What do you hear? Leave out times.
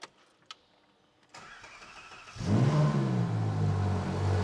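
Ferrari 458 Speciale's 4.5-litre flat-plane V8 being started, heard from inside the cabin. A few light clicks and a low whir come first.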